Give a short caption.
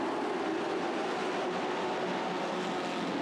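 Engines of a pack of dirt-track racing trucks running together, loud and steady, with several engine notes overlapping.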